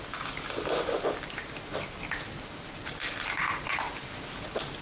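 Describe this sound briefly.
Yorkshire terrier puppy eating from a bowl: irregular small clicks and crunches of chewing, and of food and teeth knocking against the bowl.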